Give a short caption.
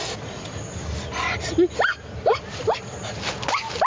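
Two brief bursts of rustling.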